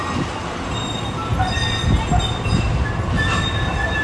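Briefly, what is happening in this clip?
Two-car Muni Breda light-rail train rolling slowly, with short high-pitched squeals from its steel wheels over a low rumble.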